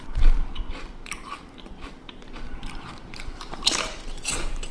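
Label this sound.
potato chips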